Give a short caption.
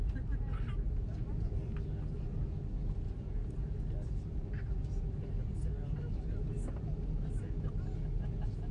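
Cabin noise aboard an Airbus A330-343 taxiing: a steady low rumble from its Rolls-Royce Trent 700 engines at taxi power and the airflow, with a steady hum over it.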